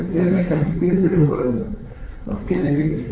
Centre, Ottignies-Louvain-la-Neuve, Belgique - A course of mass media
In the big Agora auditoire, a course about mass media.